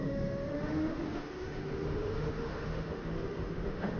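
Motorcycle engines running at road speed, a Suzuki GSX-R750 inline-four sport bike alongside the camera bike, with a steady engine note that slowly drops in pitch.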